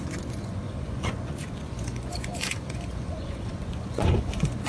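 Ford Mustang car door shut with one loud thump about four seconds in, with a smaller knock just after it. Light clicking and rustling come before it.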